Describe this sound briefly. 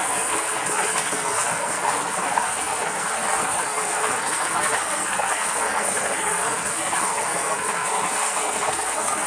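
Shallow rocky stream splashing over small cascades between boulders, a steady, unbroken rush of running water.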